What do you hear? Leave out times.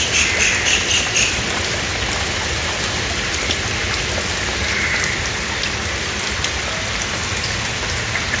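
Steady rain falling on foliage, roofs and floodwater.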